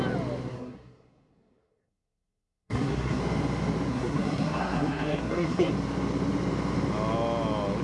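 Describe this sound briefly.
A boat's engine running under way with a steady drone.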